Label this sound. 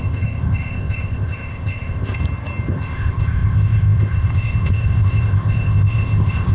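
crossing bell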